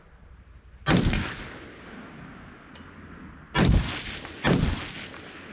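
Three rifle shots: one about half a second in, then two close together near three and a half and four and a half seconds in, each trailing off in an echo.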